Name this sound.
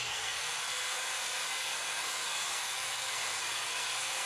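circular saw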